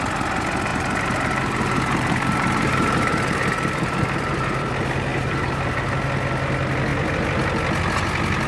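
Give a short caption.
A van-chassis bus's engine idling steadily, running after sitting unstarted for about six months.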